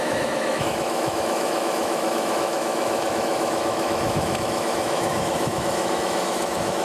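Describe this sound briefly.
Radio-controlled model fire truck's pump running steadily as its roof monitor sprays foam: a continuous mechanical whine over the hiss of the spray.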